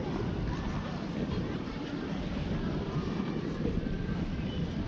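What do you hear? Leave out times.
Busy indoor ice rink heard from a body-worn camera while skating: a steady low rumble of air and clothing moving against the microphone, under the indistinct voices of the crowd of skaters.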